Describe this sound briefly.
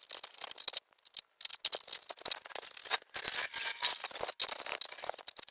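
Aerosol cleaner sprayed in short hissing bursts onto a scooter's throttle body.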